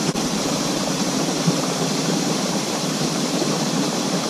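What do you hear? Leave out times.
Steady rushing hiss of water from a pond's spray fountain, even and unbroken.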